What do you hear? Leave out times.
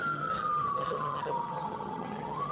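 An emergency vehicle siren wailing. Its pitch rises quickly.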